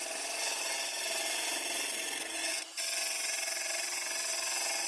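Hunter Viceroy cupped carbide tool cutting into the end grain of a spinning wooden blank on a lathe: a steady, noisy hiss of shavings being cut as the tool is pushed straight in. It breaks off for a moment about three seconds in, with a click as it resumes.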